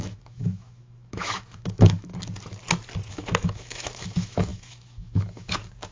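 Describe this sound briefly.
Plastic and foil packaging of a 2014 Playbook football card box being torn and crinkled open, in repeated rustling bursts with short knocks of the cardboard box and its contents against the desk, over a steady low hum.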